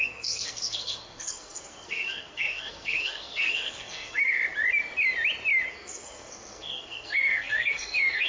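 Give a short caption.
Songbirds singing: two long bouts of rapid, jumbled warbling notes.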